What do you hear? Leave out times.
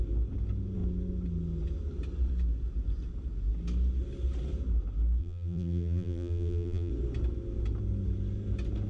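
Off-road trial car's engine heard from inside the cabin, revving up and down repeatedly under hard driving over a heavy low rumble, with scattered knocks.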